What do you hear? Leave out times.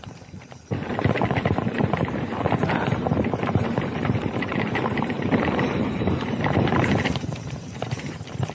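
Electric mountain bike rolling down a dirt singletrack.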